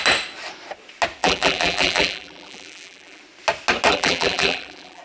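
Steel panel-beating hammer tapping the steel door skin of a Talbot Sunbeam Lotus in quick runs of light, metallic blows, working the pulled dent straighter. There are a few taps at the start, then two runs of about eight taps each, one around a half to one and a half seconds in and one around three and a half seconds in.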